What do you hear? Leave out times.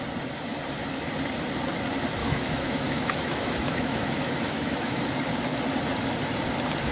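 SUV engines idling, under a steady hiss.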